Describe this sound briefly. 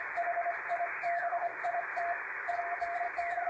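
English-text Morse code sent on a hand telegraph key, heard as a single steady beep keyed in quick dots and dashes. It sits over a band of shortwave-style hiss with occasional falling whistles, added to sound like CW received on a shortwave radio.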